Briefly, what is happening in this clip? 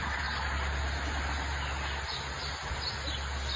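Outdoor ambience: a steady low rumble with faint bird chirps scattered through it.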